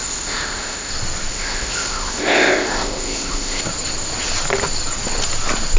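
Steady high-pitched drone of insects trilling in grass and trees, with a faint rustle about halfway through and a brief tick near the end.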